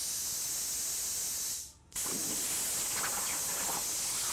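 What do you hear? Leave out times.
CNC plasma torch cutting 16-gauge mild steel: a steady, loud hiss of the arc and its air stream.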